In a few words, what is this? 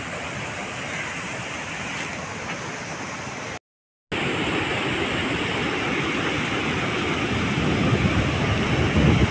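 river and surf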